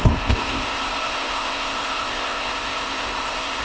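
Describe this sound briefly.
A man's voice in short low phrases with long pauses, over a steady hum and hiss.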